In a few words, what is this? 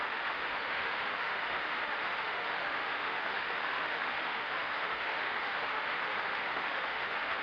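audience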